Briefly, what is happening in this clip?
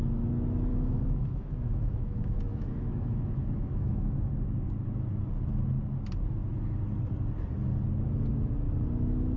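BMW F12 M6's twin-turbo V8 through an Armytrix valvetronic exhaust, heard from inside the cabin while driving: a steady low drone whose pitch climbs several times as the car pulls.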